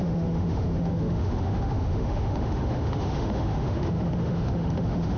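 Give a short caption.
Lexus IS sedan driving, heard from inside the cabin: a loud, steady engine and road rumble with a constant low hum, cruising in top gear.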